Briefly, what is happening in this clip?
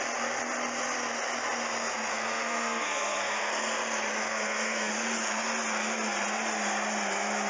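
Modified pulling tractor's engine running at full throttle under heavy load as it drags a weight-transfer sled, black smoke pouring from its stack. A loud, steady drone that holds one pitch.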